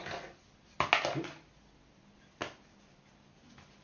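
A few light clicks and a brief swish of a paintbrush being worked in a metal watercolour paint tin: one click about a second in with a short scrub after it, another single click later, and a faint tap near the end.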